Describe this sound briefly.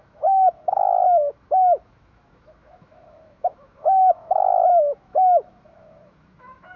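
Spotted dove cooing in the deep 'giọng thổ' voice.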